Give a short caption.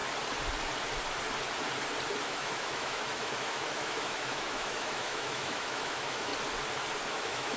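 Mountain river water rushing over rocks: a steady, even rush of flowing water.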